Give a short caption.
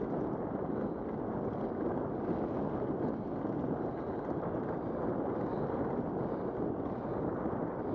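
Steady rushing noise of riding a bicycle along a concrete path: wind on the camera microphone mixed with tyre noise.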